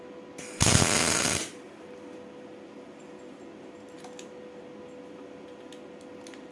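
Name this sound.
welding torch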